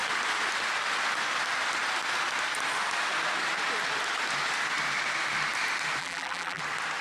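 Audience applauding: steady clapping from a large crowd that slowly dies down toward the end.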